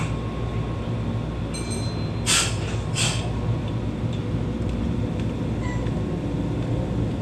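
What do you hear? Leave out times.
Meitetsu 1800 series electric train pulling away and accelerating, with steady running rumble from wheels and running gear.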